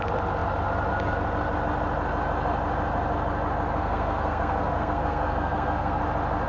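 Old farm tractor's engine running steadily, with an even, fast low rhythm. A single knock at the very start.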